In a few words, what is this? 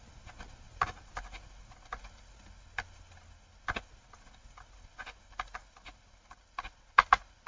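stylus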